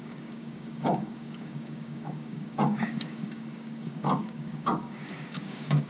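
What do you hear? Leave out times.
Scattered knocks and clicks of metal parts being handled as a narrowboat's stern gland housing is worked back along the propeller shaft, over a low steady hum.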